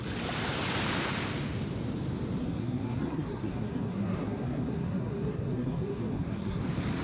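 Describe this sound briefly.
Waves washing on a shore.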